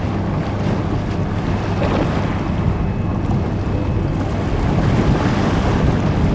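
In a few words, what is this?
wind and water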